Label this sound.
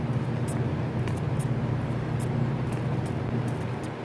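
squeeze bulb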